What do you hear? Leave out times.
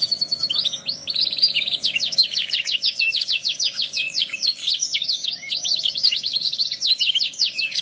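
Two domestic canaries' songs mixed together, singing without pause in fast rolling trills and rapid chirps, over a faint steady hum.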